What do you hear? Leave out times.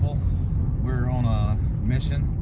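Steady low drone of road and engine noise from a moving vehicle towing a sawmill trailer, heard from inside the cab, with a few short stretches of a voice over it.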